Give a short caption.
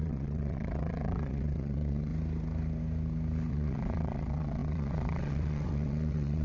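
Air ambulance helicopter taking off and flying away.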